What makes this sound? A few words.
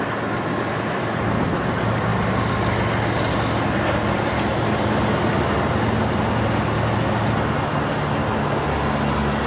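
diesel locomotive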